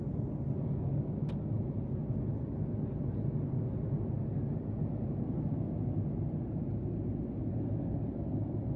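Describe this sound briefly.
Steady cabin roar of a Boeing 767-400ER at cruise: its GE CF6 turbofans and the airflow over the fuselage make a constant low rumble.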